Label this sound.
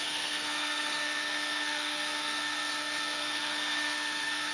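CNC machine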